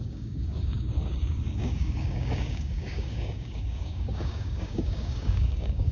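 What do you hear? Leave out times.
Wind rumbling on the camera microphone, a steady low buffeting.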